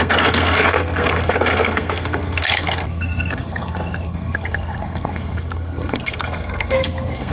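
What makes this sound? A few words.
pouring liquid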